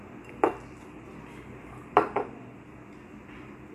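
Glass and metal parts of a siphon coffee maker clinking as its glass bowl of coffee is handled: one sharp clink about half a second in, then two quick ones just after two seconds.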